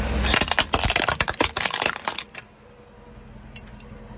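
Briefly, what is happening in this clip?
Hard plastic toy car cracking and snapping as a car tyre rolls over it.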